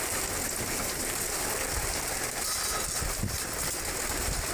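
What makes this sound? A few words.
pigeons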